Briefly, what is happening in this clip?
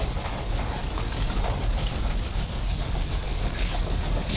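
Chalkboard eraser wiping across a chalkboard: a continuous scrubbing hiss made of repeated strokes.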